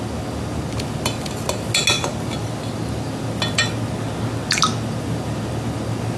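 A long spoon clinking lightly against a glass measuring jug of orange liquid: a scatter of thin clinks in three small clusters, the loudest about one and a half seconds in.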